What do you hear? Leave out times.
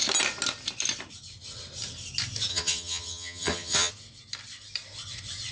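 Metal hand tool clicking and scraping against bolts and the engine casing as a pump is bolted onto a small two-stroke engine.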